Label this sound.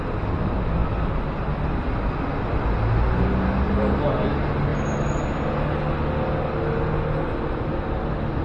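traffic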